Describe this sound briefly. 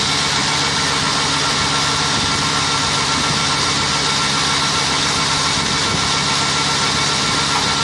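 Mobile milking system's pump running steadily while the milking equipment is being washed: a constant mechanical drone with a steady high whine.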